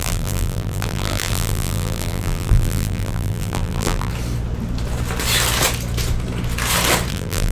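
Plastic shrink-wrap crinkling and tearing as it is stripped off a cardboard trading-card box, with a sharp click about a second in and louder rustles near the end as the box is opened.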